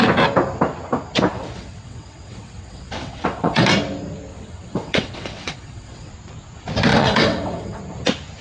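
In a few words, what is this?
fruit bunches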